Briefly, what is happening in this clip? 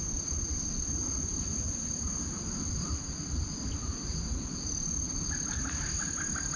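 Steady, faint outdoor chorus of crickets or similar insects trilling high.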